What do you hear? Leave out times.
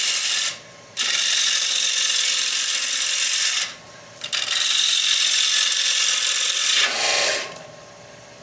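Turning tool cutting into the face of a wood blank spinning on a lathe, in a series of separate passes.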